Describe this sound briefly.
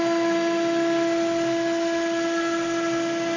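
Spindle motor of a mostly printed CNC (MPCNC) router running a cutting job in a wooden board, a steady whine with a lower stepper-motor tone coming and going.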